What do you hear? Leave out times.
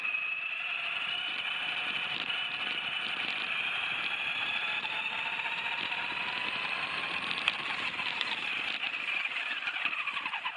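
Radio-controlled buggy driving over gravel, its drivetrain whining in smooth glides that rise and fall in pitch as it speeds up and slows down, over a steady high tone and the rough crunch of gravel under the tyres.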